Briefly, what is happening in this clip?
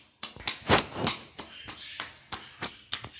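Bare hands patting and pressing a ball of cornmeal dough flat for a makki roti: a quick, irregular run of soft pats and taps.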